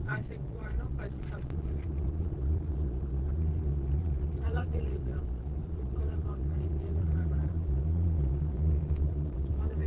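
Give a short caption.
A car driving, heard from inside the cabin.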